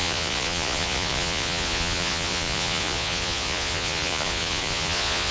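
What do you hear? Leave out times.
Steady rain falling, an even, unbroken hiss of drops on a surface.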